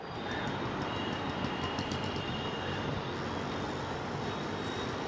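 Train passing close by: a loud, steady rumble of wheels on rail, with a faint, steady high squeal above it. It cuts off suddenly near the end.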